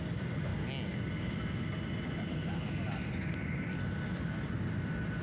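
Steady cabin rumble of a Boeing 737 airliner: jet engine and airflow noise heard from a passenger seat, with faint voices under it.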